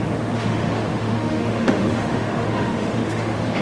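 Steady restaurant background noise: an even rushing sound over a low hum, with a few faint clicks.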